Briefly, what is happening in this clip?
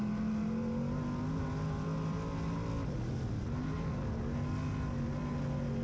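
Dirt late model race car's V8 engine heard from inside the cockpit, running hard at high revs.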